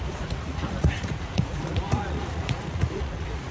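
Football being kicked and headed back and forth between players keeping it in the air: a string of thuds about every half second, the loudest about a second in, with faint voices behind.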